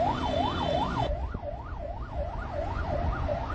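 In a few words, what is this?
siren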